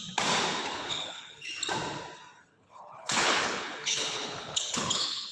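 Badminton rally: rackets strike the shuttlecock four times, about a second and a half apart. Each hit is sharp and echoes away in a reverberant hall.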